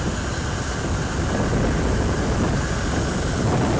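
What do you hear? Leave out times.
Loud, steady rushing roar of a large waterfall close beside the road, heard from a moving car together with its road and engine noise.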